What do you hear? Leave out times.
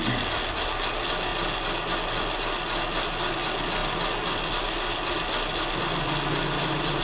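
Atlas 10 metal lathe running with its gears whirring while a carbide insert turning tool takes a hand-fed 0.020-inch cut on a cold-rolled 1018 steel bar, with a little chatter.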